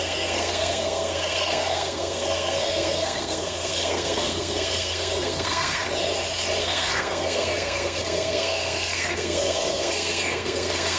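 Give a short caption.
Exothermic cutting rod (oxygen lance) burning through the steel axle pivot pin of an International 574 tractor: a loud, steady rushing hiss of oxygen and burning metal.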